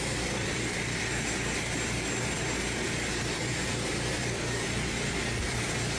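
Dyson Supersonic hair dryer running steadily, blowing air through its concentrator nozzle onto a section of hair.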